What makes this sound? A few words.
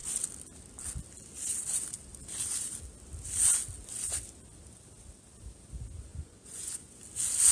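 footsteps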